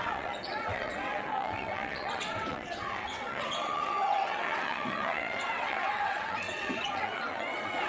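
Basketball game sounds on a hardwood gym court: the ball bouncing as it is dribbled, sneakers squeaking, and crowd and player voices throughout.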